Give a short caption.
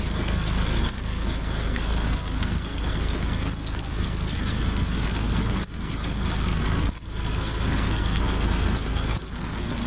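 Fishing boat's engine running steadily, a low, even drone with a hiss above it.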